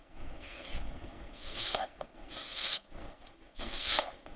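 Hot soldering-iron tip wiped across a damp cleaning sponge, hissing and sizzling in short bursts about once a second as each stroke turns water to steam.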